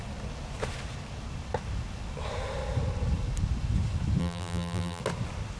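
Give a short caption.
Wind rumbling on the microphone.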